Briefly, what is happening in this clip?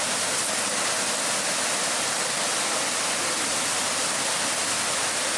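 Steady, even rush of flowing river water, an unbroken hiss with no pauses or changes.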